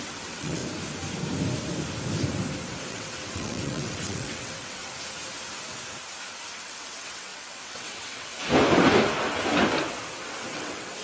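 Thunderstorm: steady rain hiss with a low rolling rumble of thunder in the first half, then a sharp, much louder thunderclap about eight and a half seconds in, cracking again a second later before fading back to the rain.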